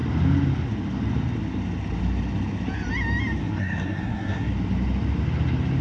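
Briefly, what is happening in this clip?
Komatsu WA470 wheel loader's diesel engine revving up and down again and again as it works under load moving logs.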